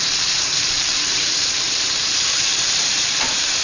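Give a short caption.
Beef intestines (daechang) and pork belly sizzling steadily on a hot round griddle plate.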